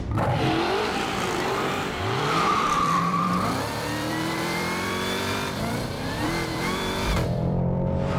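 Cadillac CT5-V Blackwing's supercharged 6.2-litre V8 accelerating hard at full throttle, its pitch climbing repeatedly through the gears with short breaks at the shifts.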